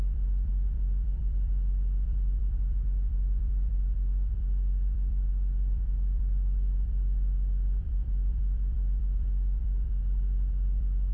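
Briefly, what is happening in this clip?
London double-decker bus's engine running at a steady, unchanging pitch, heard from inside the bus as a constant low hum.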